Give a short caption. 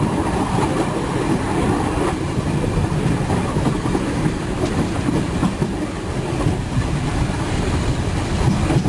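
Train running on the rails, heard from the rear cab: a steady rumble of the wheels with clickety-clack over rail joints and switches.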